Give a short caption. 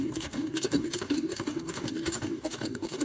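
Small hopper-cooled single-cylinder diesel engine driving an irrigation water pump, running with a steady rhythmic chugging.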